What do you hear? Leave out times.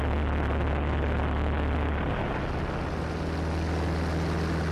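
Single-engine propeller airplane's engine and propeller droning steadily, heard loud from inside the cockpit.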